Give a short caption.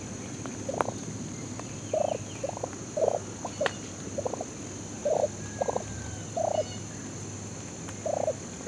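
Wild turkeys calling: short notes repeated in irregular clusters throughout. A steady high-pitched insect drone runs underneath.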